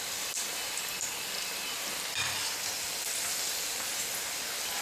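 Potato roll samosas deep-frying in hot oil, a steady sizzle. A perforated metal spoon turning them adds a few light clicks and one sharper knock a little over two seconds in.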